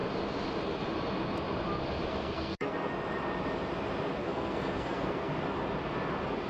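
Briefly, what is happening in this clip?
Steady roar of jet airliner engines across the airport.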